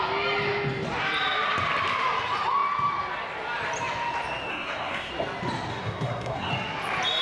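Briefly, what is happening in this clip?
Volleyball rally in a gymnasium: sharp smacks of the ball being hit and players calling and shouting over one another, echoing in the hall.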